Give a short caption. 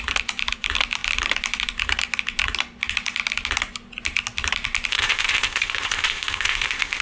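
Steady fast typing on a KBDfans D65 mechanical keyboard with Salmon tactile switches lubed with Carbon GS1, a polycarbonate plate and PBT keycaps.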